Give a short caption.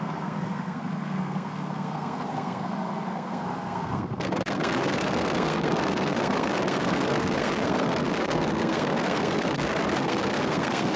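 Car cruising at highway speed, heard from the cabin as a steady engine and road hum.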